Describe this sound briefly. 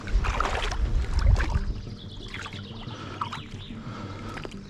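Shallow river water splashing and trickling around a landing net as a trout is handled in the shallows.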